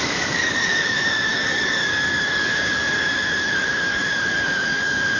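Whistling fountain firework burning: one steady high whistle over the hiss of spraying sparks. The whistle slides slowly lower and bends down as it dies out near the end.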